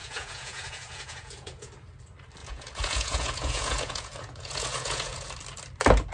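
LECA clay pebbles being poured from a plastic pot into a plastic pot, rattling and clattering in several pours, with one loud thump about five and a half seconds in.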